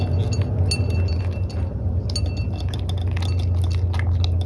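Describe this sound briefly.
A cat eating from a ceramic bowl, with repeated light, ringing clinks as the metal on its collar knocks against the bowl, and soft chewing.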